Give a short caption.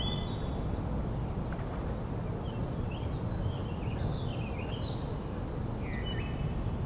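Lakeside outdoor ambience: birds calling in short chirping phrases now and then, over a steady low rumble.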